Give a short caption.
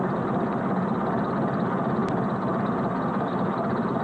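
A coach bus's diesel engine running steadily.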